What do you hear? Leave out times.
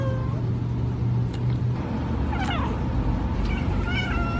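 Domestic tabby cats meowing: about five separate meows, some falling and some rising in pitch.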